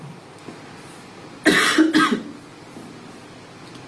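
A woman coughing: one short fit of two or three coughs about one and a half seconds in.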